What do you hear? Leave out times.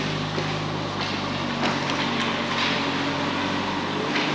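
Ice hockey rink during a youth scrimmage: a steady low mechanical hum with about ten scattered sharp clacks of sticks and puck.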